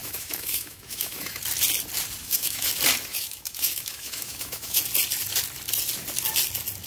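Footsteps crunching through dry fallen leaves over railway ballast and sleepers, a steady walking pace of about two steps a second.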